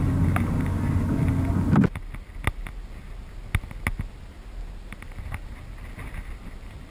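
Obsession Fusion 6 compound bow shot: one sharp thump about one and a half seconds in, followed by a few faint ticks. A steady low hum underneath stops at the thump.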